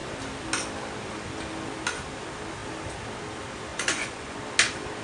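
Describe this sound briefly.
Spoon clinking against a bowl and plate while eating: about a dozen short, sharp clicks at irregular intervals over a steady low hum.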